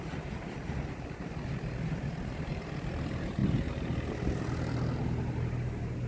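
A rolling-highway freight train, lorries loaded on low-floor wagons, passing close by: a steady low rumble of wagon wheels on the rails with a faint hum, and a louder knock about three seconds in.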